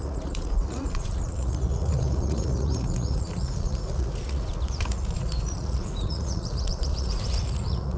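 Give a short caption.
Twigs and dead leaves burning in a small folding steel wood stove as the fire catches, with a few sharp crackles and pops over a low steady rumble.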